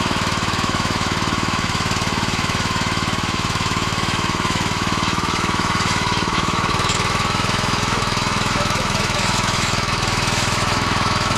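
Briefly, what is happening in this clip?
An MTZ-09N walk-behind tractor's single-cylinder petrol engine running steadily while it drives along a grassy track, heard close up from the handlebars.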